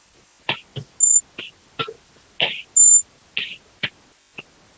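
A stylus tapping and clicking on a tablet's glass screen while handwriting maths, faint, irregular taps roughly every half second. Two brief high-pitched squeaks come about one and two and a half seconds in, the second being the loudest sound.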